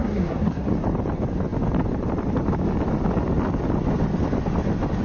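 Small motorcycle's engine running as it rides along a dirt road, a steady rough noise mixed with wind and road rumble.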